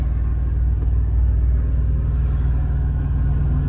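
Steady low diesel drone heard inside a parked International semi-truck's cab, from the truck's auxiliary power unit (APU), which runs so the main engine need not idle to heat or cool the cab.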